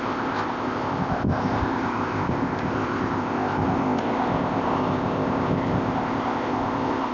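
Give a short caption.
Steady distant city street traffic.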